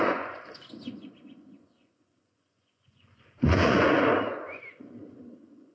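Two pistol shots from antique long-barrelled dueling pistols: the first right at the start, the second about three and a half seconds in, each with a long echoing decay of about two seconds.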